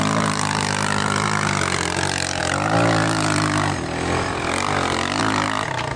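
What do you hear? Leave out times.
Bashan 250 quad's engine revving as it ploughs through a muddy pond, with water splashing.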